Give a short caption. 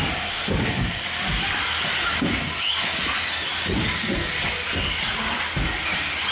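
1/10-scale 2WD electric RC buggies with 17.5-turn brushless motors racing on an indoor carpet track: motors and tyres running, with frequent sharp knocks from landings and crashes on the jumps.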